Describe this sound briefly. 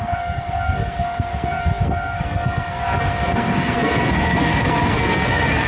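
Japanese level-crossing alarm ringing steadily while a long container freight train approaches and passes.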